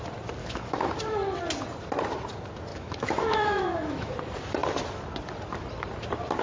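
Tennis rally on a hard court: racket-on-ball strikes and ball bounces about every second. Twice, a shot comes with a player's grunt that falls in pitch and lasts under a second.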